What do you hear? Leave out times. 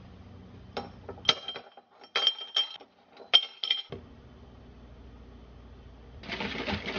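Ice cubes dropped into a glass bottle.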